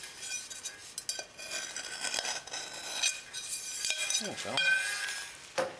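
Metal parts and tools being handled on a metal workbench: a run of sharp clinks and knocks, some left briefly ringing, with a short scrape about four and a half seconds in.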